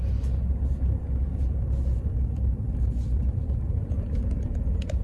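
Car driving slowly on a narrow rural road, heard from inside the cabin: a steady low rumble of engine and tyres.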